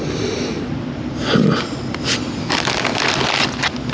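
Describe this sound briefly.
Dirt and small rocks being scraped and packed into a post hole around a wooden mailbox post, a gritty crunching that comes in several bursts.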